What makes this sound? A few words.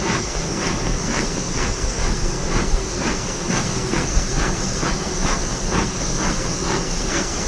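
bee smoker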